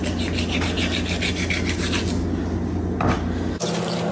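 Kitchen knife sawing through a raw chicken's shoulder joint on a wooden cutting board: a quick run of short scraping strokes, about five a second, then a single sharp knock a little after three seconds in.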